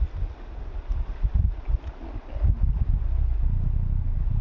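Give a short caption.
Wind buffeting the microphone.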